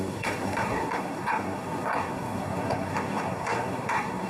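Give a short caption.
Scattered clicks and light metal clinks of screws and a stainless-steel sheet-metal tray being handled as a bottle infeed tray is fitted to a conveyor.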